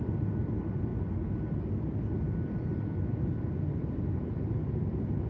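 Jet airliner in flight, heard inside the passenger cabin: a steady, deep rush of engine and airflow noise with a faint, even high engine whine over it.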